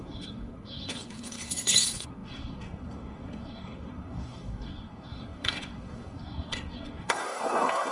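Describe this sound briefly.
Metal tools and brake-line fittings clinking and clanking under a truck's rear axle during a brake-line repair: a sharp click.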